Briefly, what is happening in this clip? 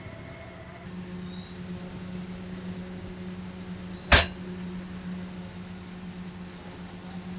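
A steady low hum over background noise.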